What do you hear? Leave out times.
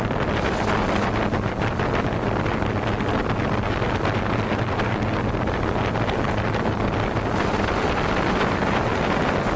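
Steady propeller and motor noise from a small camera-carrying multirotor drone, heard through its onboard camera's microphone, with wind noise on the mic throughout.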